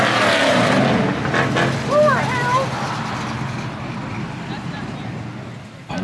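A muscle car accelerating hard away from the kerb, its engine note climbing in pitch and loudest in the first second, then fading as the car pulls away down the road.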